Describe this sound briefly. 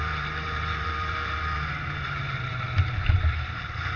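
Snowmobile engine running under way, with wind rushing past.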